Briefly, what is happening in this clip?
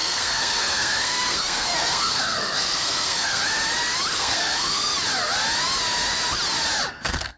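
FPV quadcopter's brushless motors and propellers, a loud whine that rises and falls in pitch with the throttle.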